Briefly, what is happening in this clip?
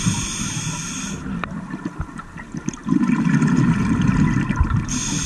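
Scuba diver breathing through a regulator underwater.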